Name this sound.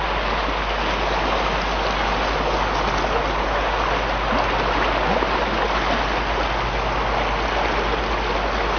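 narrowboat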